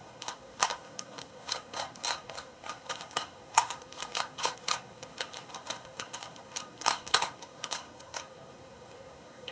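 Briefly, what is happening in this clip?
Plastic 3x3 Rubik's cube being turned fast by hand.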